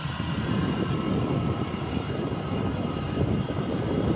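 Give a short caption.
Wind rushing over the microphone of a moving motorbike.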